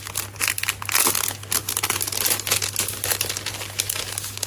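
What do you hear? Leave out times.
Paper packet and acetate sticker sheets rustling and crinkling as they are handled and slid out.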